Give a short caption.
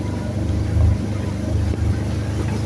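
Motorcycle engine running at low speed while riding, a steady low rumble over an even hiss.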